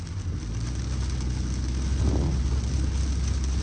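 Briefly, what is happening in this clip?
Heavy rain on a moving car, under a steady low rumble of road noise.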